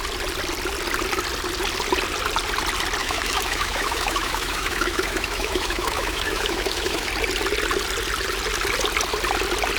fourth pond, piramida, maribor - in need for a poema
Maribor, Slovenia, 21 February 2014